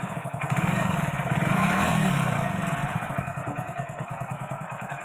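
Hero Splendor BS6 motorcycle's single-cylinder engine idling, revved up once with the throttle about one and a half seconds in, then dropping back to a steady idle.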